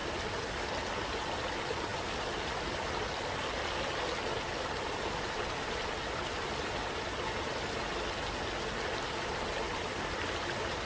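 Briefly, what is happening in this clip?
Running water flowing steadily, like a stream.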